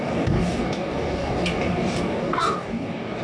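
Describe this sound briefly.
Wet chewing and lip smacking from a mouth stuffed with many pieces of gum: several sharp smacks and squelches scattered over a steady low hum.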